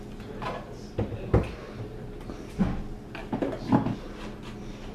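Rummaging through a crowded kitchen spice cabinet: a few scattered knocks and clinks of jars and bottles being shifted on the shelf.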